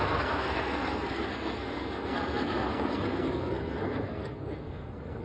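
Loud, rushing jet noise from Boeing F/A-18 Super Hornet fighters making a low pass, easing a little near the end.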